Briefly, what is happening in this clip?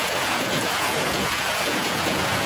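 Steady rain falling on a wet concrete yard.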